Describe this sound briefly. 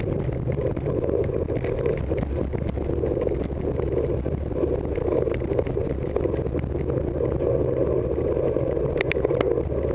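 Steady rush of wind and road noise picked up by a bicycle-mounted camera as the bike rides along.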